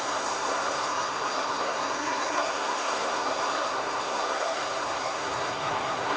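Radio-controlled model construction trucks' electric motors and gearboxes whirring steadily, with a high, thin whine over a noisy hum.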